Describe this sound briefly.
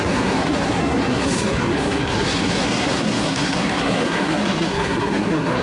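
Freight cars of a Union Pacific train rolling steadily past at close range: a continuous rumble of steel wheels on rail with clickety-clack over the rail joints, and a few brief sharp high sounds from the wheels and couplers.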